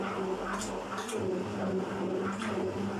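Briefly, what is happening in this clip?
Hand-held stick blender running steadily in a tall cup, blending a thick milk, cream and frozen-strawberry ice-cream mix. The motor hums at an even pitch.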